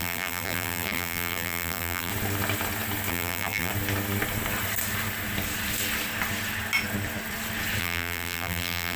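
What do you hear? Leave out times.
Chopped onion sizzling in a little sauce in a nonstick wok while a wooden spatula stirs and scrapes it.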